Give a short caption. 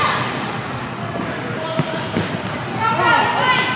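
Futsal ball being kicked and bouncing on a hardwood gym court, a few sharp knocks, among shouting voices from players and spectators in a large gym hall.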